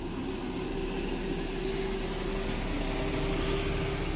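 A steady motor hum with a hiss over it.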